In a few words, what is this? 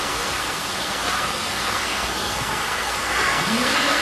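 barrier motor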